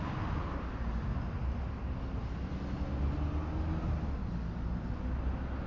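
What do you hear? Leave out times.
Steady city street traffic: vehicle engines running close by.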